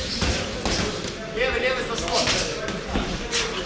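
Boxing gloves landing with dull thuds in a close-range sparring exchange, a handful of punches spread through the moment, with voices in the background.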